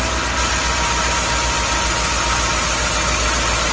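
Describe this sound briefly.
Ford F-150's 5.0-litre V8 idling steadily, with the A/C compressor not yet engaged.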